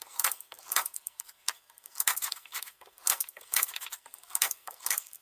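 Hand stapler driving 3/8-inch staples through thin aluminum flashing into a wooden frame: sharp metallic snaps, about two a second and unevenly spaced.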